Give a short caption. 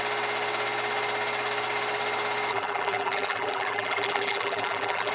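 Film projector running steadily behind a silent 8mm home movie: an unchanging mechanical whir with constant hiss and a steady hum.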